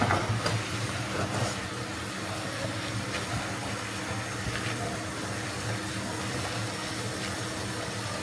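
Silicone spatula stirring and scraping thick cornmeal mush (kaçamak) in a nonstick frying pan on a gas hob, a few faint scrapes over a steady low hiss.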